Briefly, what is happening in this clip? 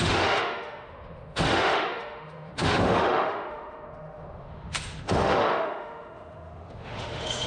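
9mm AR-9 carbine with a blowback Foxtrot Mike FM-9 16-inch upper firing 115-grain FMJ rounds in semi-auto.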